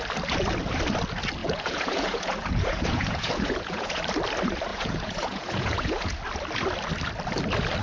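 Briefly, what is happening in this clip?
Water splashing and lapping against a sea kayak's hull as it is paddled across choppy sea, with wind rumbling on the microphone in uneven gusts.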